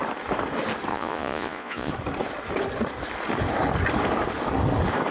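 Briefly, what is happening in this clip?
Mountain bike ridden over a rough trail: tyres crunching and rattling over stones and loose ground.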